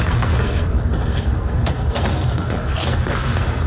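Plush toys being handled and rummaged through in a plastic tote: scattered light clicks, taps and rustles of tags and packaging, over a steady low rumble.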